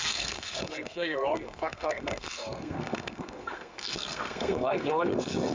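Indistinct men's voices talking, with a few light clicks.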